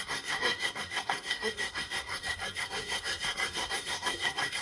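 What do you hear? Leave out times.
Flat metal hand file scraping back and forth across a damaged spot on an aluminium motorcycle engine side cover, smoothing it down before repainting.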